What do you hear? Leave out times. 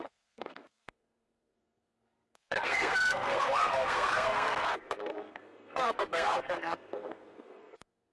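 Police radio traffic.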